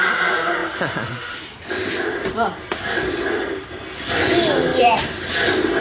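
Battery-powered toy dinosaurs playing recorded roars and growls as they walk, with a child laughing near the end.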